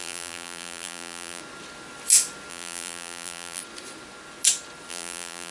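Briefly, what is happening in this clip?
3D-printed morphing knife snapping open and shut.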